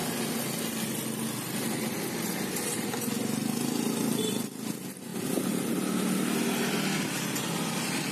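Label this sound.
motorcycle traffic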